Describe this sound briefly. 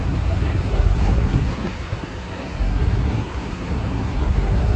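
Horseshoe Falls at Niagara heard close up: a steady, loud rush of falling water and churning spray, with a low wavering rumble of wind on the microphone.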